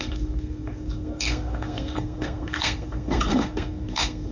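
Close-up chewing of a mouthful of fried fish and rice, with sharp wet mouth clicks and smacks about every second.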